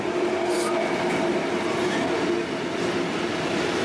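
Container freight train rolling through the station: a steady rail noise with a held, steady tone running under it.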